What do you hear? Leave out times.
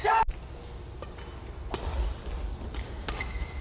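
Badminton doubles rally: rackets striking the shuttlecock in sharp cracks at irregular intervals.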